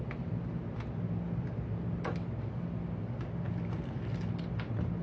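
Sharp clicks and knocks of the plastic trimmer engine housing and loose parts being handled and turned over on a wooden workbench, over a steady low background hum; a few louder knocks come together near the end.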